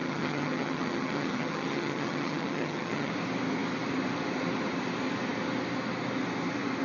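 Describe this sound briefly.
Combine harvesters running steadily while harvesting corn.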